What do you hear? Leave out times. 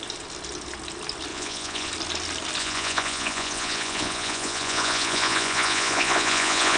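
Flour-dredged chicken wings deep-frying in hot peanut oil in a Masterbuilt turkey fryer: a crackling, bubbling sizzle that grows steadily louder as the wings sink into the oil.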